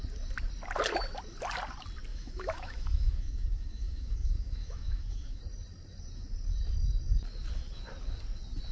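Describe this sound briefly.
Steady high trilling of night insects, over the scuffs and low rumble of someone walking with a handheld camera.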